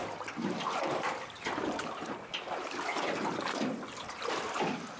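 Small waves lapping and splashing against the side of a boat hull in an irregular run of slaps.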